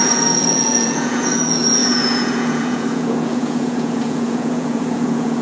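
Cabin of a stationary Kintetsu Series 21 electric train car: a steady low electrical hum with ventilation noise while the train stands at a station. A faint high wavering whine fades out about two and a half seconds in, and a hiss starts just before the end.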